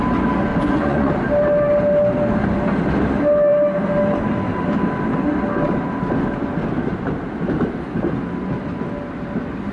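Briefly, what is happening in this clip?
Tatra T5C5 trams rolling past on rails: rumble and clatter of the wheels.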